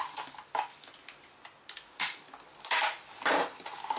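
Thin plastic shampoo bottle clicking and crackling as it is cut with a snap-off utility knife and handled on a wooden board: irregular sharp clicks, the loudest between about two and three and a half seconds in.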